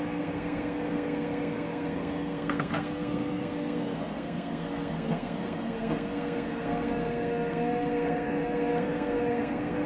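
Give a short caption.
JCB 3DX backhoe loader's diesel engine running steadily under digging load while the backhoe works a trench, its pitch shifting slightly.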